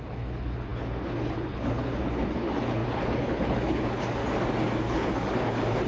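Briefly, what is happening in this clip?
GO Transit diesel-hauled bilevel commuter train passing: a steady low engine drone with wheels rolling and clacking over the rails.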